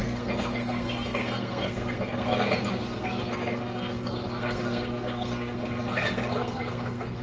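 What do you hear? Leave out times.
Aquarium water trickling and splashing steadily, typical of a tank's filter return, over a steady low hum from its pump.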